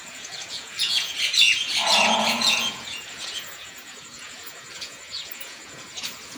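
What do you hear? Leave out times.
Dairy cattle mooing, several calls.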